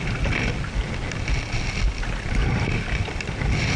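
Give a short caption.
Paddling a Selway Fisher Wren canoe.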